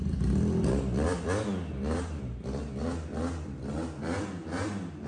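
367 cc water-cooled twin-cylinder EFI engine of a Chinese Ducati GTR-replica sport bike, breathing through an SC-Project aftermarket exhaust, revved with quick throttle blips about twice a second. Each rev climbs and falls back over a steady low idle.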